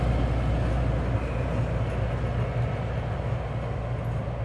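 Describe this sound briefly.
Two SEPTA diesel locomotives running light past at close range.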